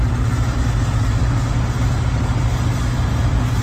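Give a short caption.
Steady low rumble of outdoor background noise with a faint hiss above it, unchanging throughout.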